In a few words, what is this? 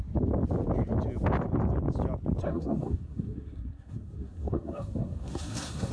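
footsteps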